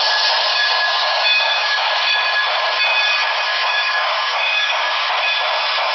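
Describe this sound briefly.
Model train sounds running steadily on a layout: a dense noisy hum with thin whining tones that come and go.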